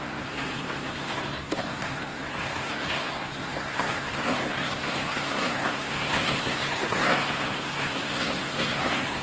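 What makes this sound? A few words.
waves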